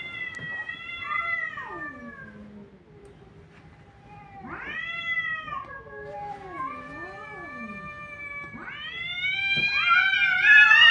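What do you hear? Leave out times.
Cats caterwauling.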